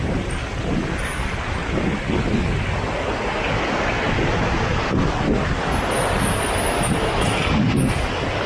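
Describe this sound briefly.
Sea surf washing over rocks, with wind buffeting the microphone in low rumbling gusts.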